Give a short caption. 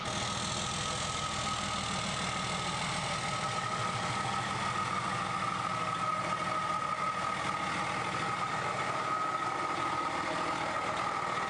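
The 6.7-litre Cummins inline-six turbodiesel of a 2007.5 Dodge Ram idling steadily through an aftermarket MBRP exhaust, just after being started.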